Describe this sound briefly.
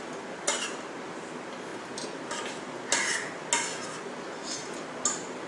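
A metal fork scraping chopped dates off a plate into a stainless steel mixer-grinder jar and tapping against the plate and the jar's rim. The clinks and scrapes come irregularly, about nine in all.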